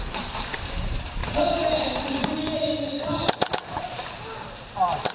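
Airsoft gun shots: three sharp cracks about three seconds in, then a quick burst of cracks near the end, from a gas blowback airsoft submachine gun (KWA MP7) and other guns nearby. Before the shots, voices are heard shouting.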